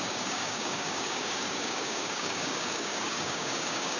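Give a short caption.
A shallow, rocky jungle stream and small waterfall: water rushing steadily over rocks, an even, unbroken rush.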